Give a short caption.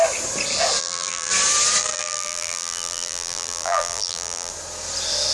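Five-inch FPV racing quadcopter flying overhead: its Racerstar 2205 2600KV brushless motors and GEPRC 5040 three-blade props whine.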